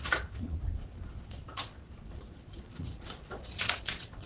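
Nylon zip tie being pulled tight, its tail zipping through the ratchet head in short, faint pulls: one at the start, one about two seconds in and a quick run of them near the end.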